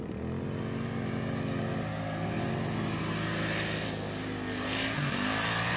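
Arctic Cat Wildcat side-by-side at full throttle in the dunes, its engine note dropping and climbing again a few times as the revs change, under a rising hiss of wind and thrown sand. A sharp knock comes near the end.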